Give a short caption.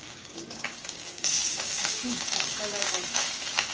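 Marinated amag-amag fish sizzling and crackling as it deep-fries in oil in a wok, with a metal spatula now and then scraping and turning the pieces.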